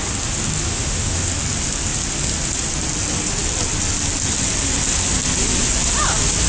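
Heavy rain pouring down steadily onto pavement and trees, growing slightly louder near the end.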